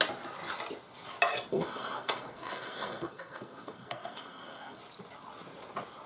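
Forks clinking and scraping against a metal tray and a plate as noodles and egg are lifted, in quiet, irregular light clicks.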